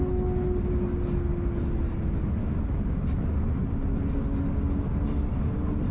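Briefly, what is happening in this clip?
BMW E36 320i's straight-six engine heard from inside the cabin, pulling hard.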